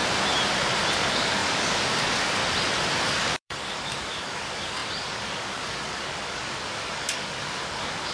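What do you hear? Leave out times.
Steady rain ambience, an even hiss of falling rain with a few faint high chirps.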